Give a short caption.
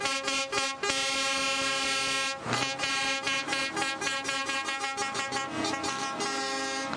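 Truck air horns sounding a sustained chord of several notes, some notes changing as it goes on.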